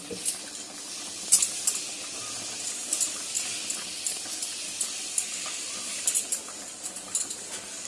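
Prawn curry in coconut milk and yogurt simmering in an aluminium kadai, its bubbles popping and crackling irregularly, a few crisp pops a second over a faint steady hiss.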